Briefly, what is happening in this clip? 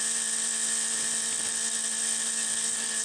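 Tractor diesel engine running steadily, its sound sped up by fast-motion playback into a steady high-pitched whine.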